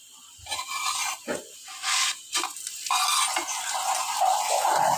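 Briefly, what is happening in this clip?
A paratha frying in ghee on a tawa, pressed and moved with steel tongs.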